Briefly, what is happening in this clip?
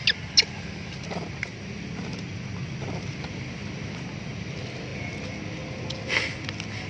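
Outdoor ambience.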